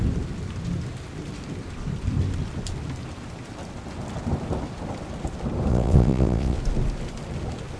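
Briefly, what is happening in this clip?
Rain falling with rolling thunder.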